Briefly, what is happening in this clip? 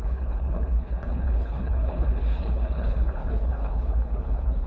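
Steady low rumble of wind buffeting and road noise on a bike-mounted action camera while cycling.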